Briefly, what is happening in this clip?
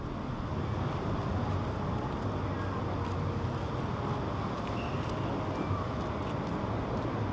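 Motor yachts' engines running as the boats pass at speed, with the wash of their hulls through the water and wind on the microphone.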